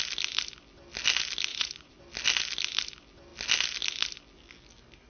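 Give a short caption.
Dried, gold-painted clay crust crunching and cracking as hands squeeze and break it apart.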